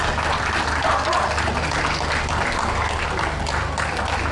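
Crowd applauding: many scattered hand claps, with some voices and a low steady hum underneath.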